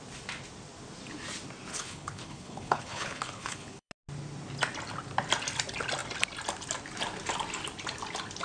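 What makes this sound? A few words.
egg beating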